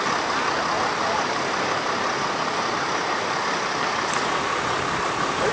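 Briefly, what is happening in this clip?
Steady engine noise of idling vehicles.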